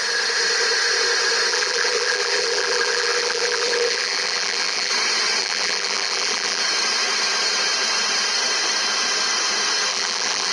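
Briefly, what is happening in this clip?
CNC lathe running under power, its spindle turning brass bar stock while the turning tool cuts it: a loud, steady machine whine with several high tones.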